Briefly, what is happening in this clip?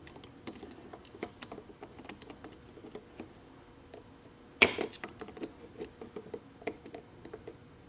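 Snap ring pliers working a tight snap ring onto a steel transmission main shaft.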